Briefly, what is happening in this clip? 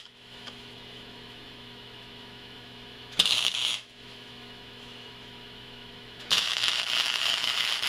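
Flux-core arc welding: three tack welds, each a burst of crackling, sputtering arc.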